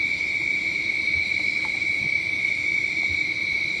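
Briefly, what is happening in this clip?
Crickets trilling in one steady high tone, unbroken throughout.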